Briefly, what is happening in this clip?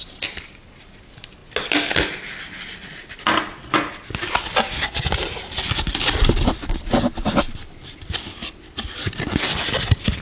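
Raspberry Pi 5 packaging handled and opened by hand: irregular rustling and crinkling of wrapping, with scattered clicks and taps, in bursts separated by short pauses.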